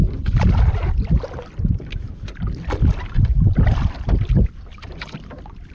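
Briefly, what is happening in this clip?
Gusty wind buffeting the microphone, rough and heavy in the low end, rising and falling unevenly.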